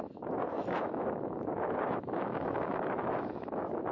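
Wind buffeting the microphone: a loud, steady rush with a brief lull about a third of a second in.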